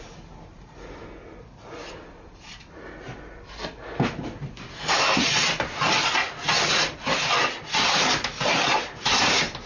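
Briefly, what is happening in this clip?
Hand plane shaving old paint and wood off a painted tabletop in repeated short strokes.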